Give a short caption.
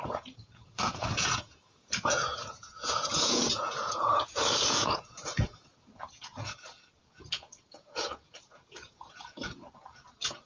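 Close-up eating sounds.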